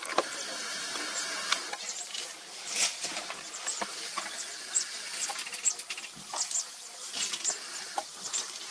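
African elephants grazing: irregular snapping, tearing and rustling of grass as they pull it up with their trunks. Short high chirps sound in the background.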